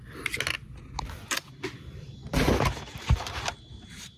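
Light clicks and scrapes of a plastic fork against an opened tin of fish. Then about a second of rustling with one sharp knock partway through.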